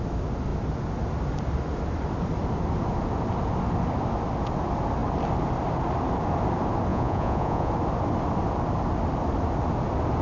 Berlin: Vermessungspunkt Friedel- / Pflügerstraße - Klangvermessung Kreuzkölln ::: 03.11.2011 ::: 02:38
Berlin, Germany, 3 November 2011, 02:38